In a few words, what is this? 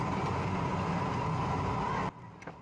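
handling noise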